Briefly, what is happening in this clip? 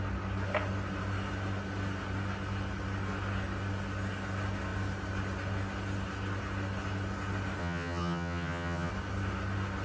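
A steady low electrical or motor hum with a faint hiss, unchanging throughout.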